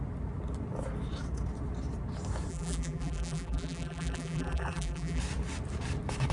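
Soft rustling and scraping of a water-soaked paper towel being pressed and rubbed over temporary-tattoo backing paper on a painted board, to wet it so the tattoo transfers. The faint crinkles and rubs start about a second in, over a low steady hum.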